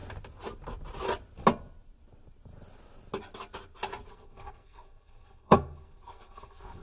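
Hands working the flasher relay and plastic wiring connectors behind a truck's lower dash: rubbing and scraping on plastic, with two sharp clicks, one about one and a half seconds in and one about five and a half seconds in.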